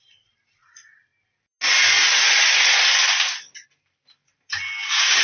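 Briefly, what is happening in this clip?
Corded electric hammer drill boring into a tiled wall for the cistern's mounting holes. A few light taps and scrapes come first.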